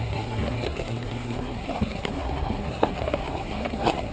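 Off-road vehicle driving slowly over a gravel riverbed: a steady low engine hum with scattered crunching and clicking from the tyres on stones, and one sharp knock about two seconds in.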